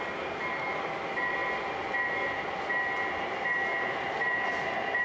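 O gauge model diesel locomotives running on a three-rail layout, their onboard sound playing a steady running noise with a repeating two-note tone, about one note every three-quarters of a second.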